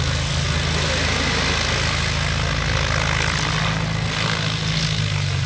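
Pitts aerobatic biplane's piston engine and propeller running steadily close by: a low, even engine drone under a broad rushing noise, its pitch wavering briefly about four to five seconds in.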